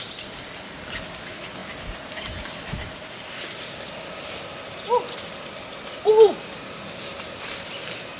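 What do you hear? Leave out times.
Footsteps and rustling through dry leaf litter and forest brush, with twig snaps, over a steady high drone of insects.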